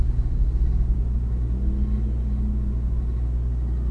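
Steady low rumbling hum of background room noise, with a faint higher tone briefly in the middle.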